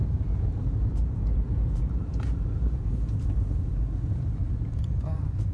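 Moving car cabin noise: a loud, steady low rumble of the car running on the road, with a few faint clicks.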